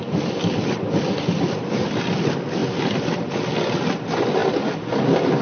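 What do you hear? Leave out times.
Automatic car wash working over the car, heard from inside the cabin.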